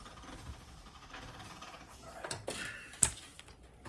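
Light handling noises of clay sheets being moved on a work table, with one sharp click a little after three seconds in as a rolled sheet of clay is set down.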